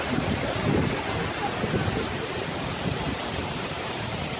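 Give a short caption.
Steady rush of a tall waterfall.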